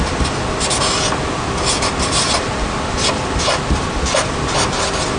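Felt-tip marker writing on paper: a run of faint, short scratching strokes as letters and symbols are drawn.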